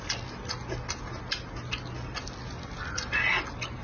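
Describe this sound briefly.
Close-up eating sounds of a man eating noodles with shredded pork and green peppers: chewing, broken by several short, loud slurps as he sucks up mouthfuls of noodles.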